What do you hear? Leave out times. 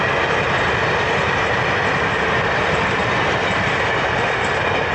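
A long electric-hauled passenger train of blue coaches passing on an electrified mainline, its wheels running on the rails.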